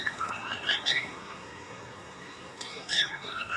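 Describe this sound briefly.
Canaries singing.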